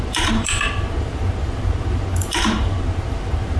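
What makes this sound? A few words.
keyboard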